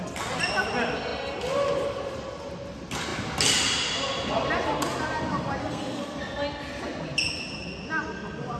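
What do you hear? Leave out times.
Badminton rally.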